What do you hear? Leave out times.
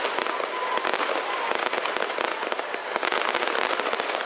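Fireworks display: a dense, unbroken barrage of shell bursts and crackling, staying loud throughout.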